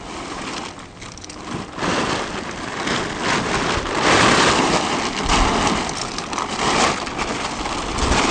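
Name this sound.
tarp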